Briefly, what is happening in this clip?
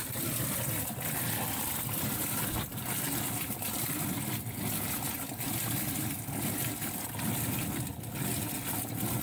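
Top-load washing machine agitating a load of jeans in water: a steady low churning and sloshing of water and wet denim in the tub.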